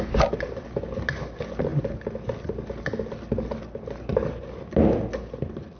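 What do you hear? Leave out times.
Wire balloon whisk mixing lemon-cake batter, flour and baking powder just added, in a mixing bowl. A steady quick patter of the wires against the bowl.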